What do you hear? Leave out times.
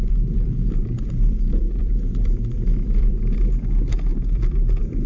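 Mountain bike riding down a dirt trail: steady low wind and tyre noise on the camera microphone.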